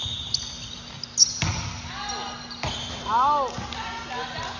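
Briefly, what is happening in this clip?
Volleyball rally on a gym floor: the ball is struck with sharp smacks.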